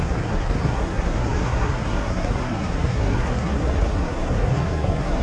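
Steady wind rushing over a helmet camera's microphone under an open ram-air parachute canopy, loud and heaviest in the low end.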